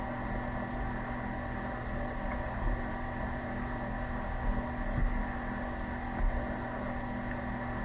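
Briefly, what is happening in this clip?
Steady electrical hum made of several constant tones, with a few faint, short low thumps.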